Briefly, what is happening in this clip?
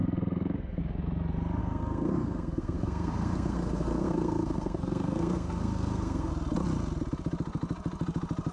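Yamaha WR250F 250 cc single-cylinder four-stroke dirt bike engine being ridden.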